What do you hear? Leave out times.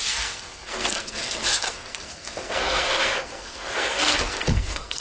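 Irregular rustling and crinkling from hands at work, broken by a few soft thumps.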